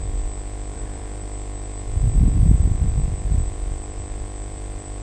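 Steady electrical mains hum with a thin high whine, picked up by the narration microphone, with a low muffled rumble for about a second and a half midway.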